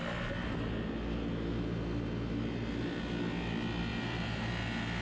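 Steady low mechanical rumble with a faint steady hum, like machinery running.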